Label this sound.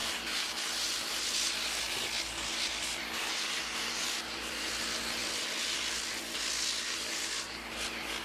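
orbital sander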